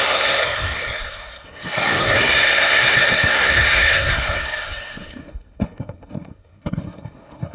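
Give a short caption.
Handheld plastic extrusion welder working on the geomembrane around a PVC pipe. Its motor whirs in two short runs that speed up and slow down, falls quiet.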